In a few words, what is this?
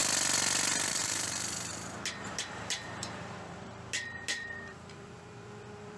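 jackhammer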